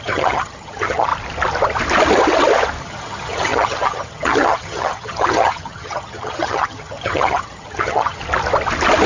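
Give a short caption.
Water splashing and sloshing in short, irregular bursts throughout.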